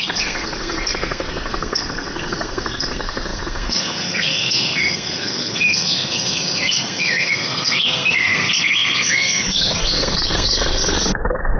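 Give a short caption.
A chorus of birds singing, many short chirps and whistles overlapping, over a steady high-pitched hum.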